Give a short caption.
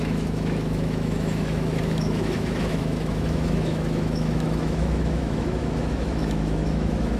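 Diesel engine of a road-rail maintenance truck running steadily as it rolls past at low speed on tram tracks.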